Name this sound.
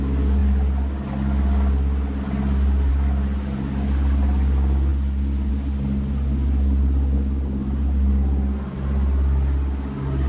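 boat engine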